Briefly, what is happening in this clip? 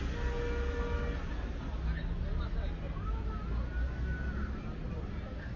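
Train running over the steel railway bridge overhead, heard from underneath.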